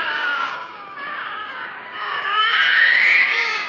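A baby crying in long wails: one falling away early, a shorter cry about a second in, then a longer cry that rises and falls toward the end.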